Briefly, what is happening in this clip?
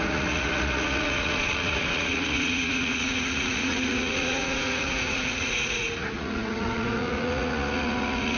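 Sportbike engine heard from the rider's seat, its revs climbing and falling through a run of curves, with sudden drops in pitch at several gear changes. Wind rushes steadily over the onboard camera.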